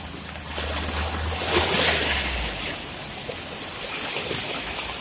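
Fast-flowing, muddy floodwater rushing over a road as a car wades through it, with a louder splashing surge about two seconds in. A low rumble sits under the water sound for the first couple of seconds.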